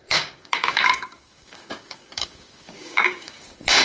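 Hand hammer striking a steel drift driven through the hot eye of a forged bottle opener on the anvil, opening the hole up round. One sharp strike comes just after the start, then lighter metal clinks and a few faint taps, then two more strikes near the end.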